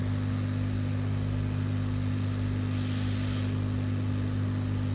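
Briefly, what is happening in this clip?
Hot air rework station blowing on a laptop motherboard to desolder the charging IC, its blower humming steadily, with scattered light clicks.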